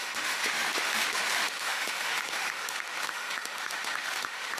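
Large audience applauding: a dense patter of many hands with single sharp claps standing out, thinning toward the end.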